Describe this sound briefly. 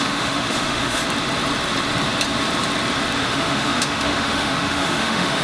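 A machine's steady hum, several held tones over a noisy drone, with scattered light clicks and taps.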